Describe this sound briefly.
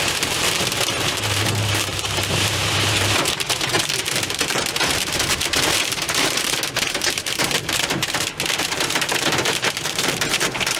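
Heavy rain pouring.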